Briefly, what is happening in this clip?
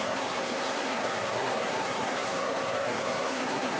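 Scattered light clicks and knocks from hands handling an old box fan's blade and metal housing, over a steady background hiss.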